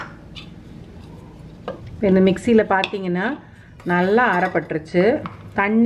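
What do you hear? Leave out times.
A woman talking, with a knock and light clinks from a stainless-steel mixer-grinder jar and utensils being handled on a counter.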